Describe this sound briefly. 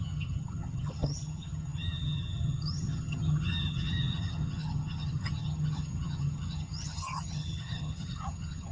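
Macaque biting and chewing a piece of green fruit.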